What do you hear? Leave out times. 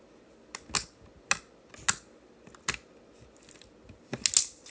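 Glossy, stretchy homemade slime being kneaded and pressed by hand, giving off irregular sharp clicks and pops as air trapped in it bursts.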